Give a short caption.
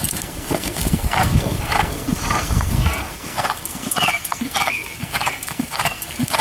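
Hoofbeats of a grey Holsteiner gelding cantering on sand arena footing, a steady run of soft thuds.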